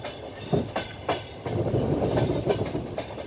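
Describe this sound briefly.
Passenger train carriage running along the track, its wheels clacking and knocking over the rail joints in an uneven clatter, with a brief high squeal from the wheels in places.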